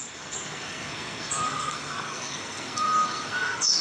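Birds calling over a steady background rush: several short whistled notes and high chirps, the loudest chirp just before the end.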